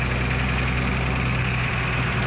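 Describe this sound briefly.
Frick sawmill's circular blade sawing through a locust log, a high hissing cut over the steady run of the mill's power unit.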